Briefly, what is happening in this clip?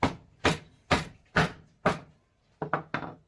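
Hand tool striking wood.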